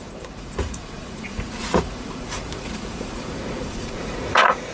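Small metal parts of a lathe milling spindle being handled and fitted by hand: a few light clicks as the back cover goes onto the threaded spindle end, then one louder short clatter near the end as parts are picked up off the bench.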